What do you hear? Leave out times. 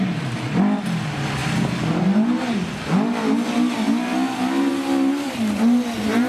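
Historic rally car engines driven hard on gravel, passing one after another: the engine note climbs through each gear and drops sharply at every change, swelling as the cars come closer.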